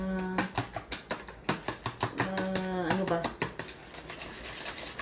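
Wire whisk beating eggs and melted margarine in a plastic mixing bowl: a quick, steady run of clicks as the wires strike the bowl.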